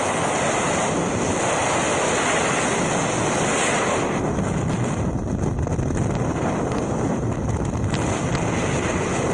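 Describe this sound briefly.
Freefall airflow rushing over the camera's microphone: a loud, steady wind roar.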